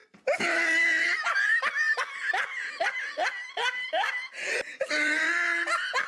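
A person laughing hard in quick repeated bursts, about three laughs a second, starting about half a second in; a longer held laugh or cry comes near the end.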